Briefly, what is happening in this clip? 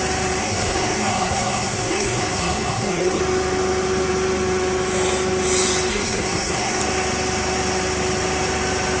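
Propane forklift running steadily with a constant hum.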